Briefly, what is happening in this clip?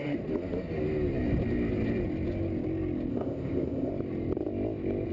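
1987 Yamaha YZ490's single-cylinder two-stroke engine, revving up and dropping back again and again as the bike is ridden on dirt.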